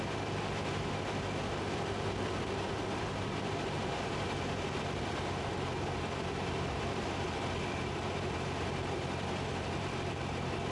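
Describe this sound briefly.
Cessna 172's piston engine and propeller running steadily, heard inside the cabin.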